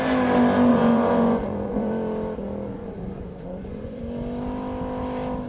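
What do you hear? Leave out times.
Audi quattro rally car's turbocharged five-cylinder engine passing at speed on snow.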